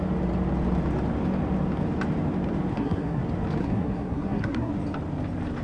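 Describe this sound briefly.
Scania L94UB city bus with a ZF automatic gearbox heard from inside.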